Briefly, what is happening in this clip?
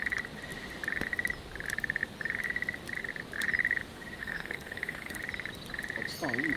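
A chorus of frogs calling.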